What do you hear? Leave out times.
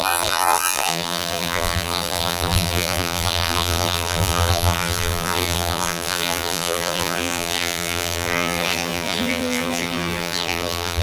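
Water trickling and splashing from a stone spring-water fountain into its stone basins.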